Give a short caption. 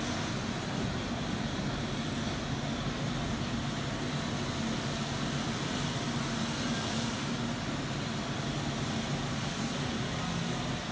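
Heavy diesel engine of a Terex RH170 hydraulic mining shovel running steadily under load as it digs and loads a haul truck.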